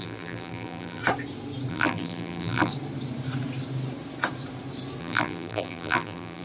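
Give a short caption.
Large kitchen knife chopping carrots on a plastic cutting board: about nine sharp knocks at an uneven pace.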